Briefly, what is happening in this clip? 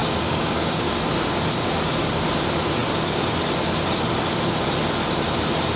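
Steady, loud din of a ship's engine room: a large multi-cylinder marine diesel engine running at constant speed, with a steady hum under a continuous roar that neither rises nor falls.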